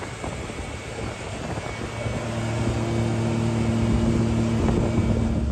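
Side-by-side utility vehicle driving, with wind rushing over the microphone and rumble at first. A steady engine hum comes up about halfway through and grows louder, then changes to a deeper, louder drone near the end.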